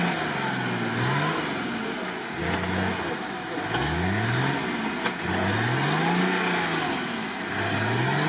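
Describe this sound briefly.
Stock UAZ-469 off-roader's engine revved up and eased off over and over, about eight rising surges, as it works through deep mud in a struggle for traction.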